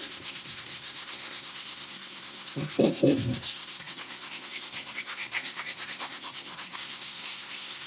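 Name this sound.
sandpaper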